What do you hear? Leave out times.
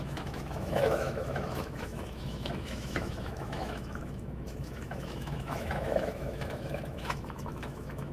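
Small drips and splashes of water with scattered light clicks, over a faint steady low hum.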